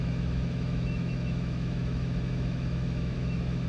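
Steady drone of a jump plane's engine and propeller, heard inside the aircraft cabin.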